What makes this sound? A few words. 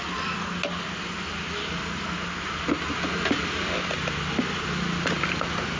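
food processor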